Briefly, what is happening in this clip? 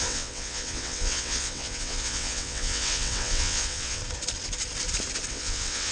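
Mountain bike tyres rolling over a trail thick with dry fallen leaves: a steady crackling rustle, with low rumble and a few knocks from bumps in the trail.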